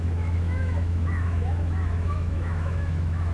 Schifffe am Genfersee vor der Winterpause
Lausanne, Switzerland, 2 October, 18:40